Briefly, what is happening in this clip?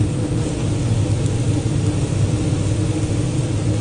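Oyster mushrooms frying in olive oil in a hot nonstick pan: an even sizzle, the crackle of moisture coming out of the mushrooms, over a constant low hum.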